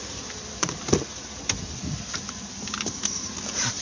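Steady hum and hiss of a GMC Yukon Denali's cabin climate fan with the engine idling, broken by a handful of scattered clicks and knocks, the loudest about a second in.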